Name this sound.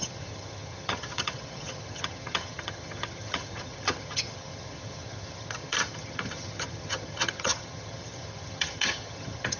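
laptop parts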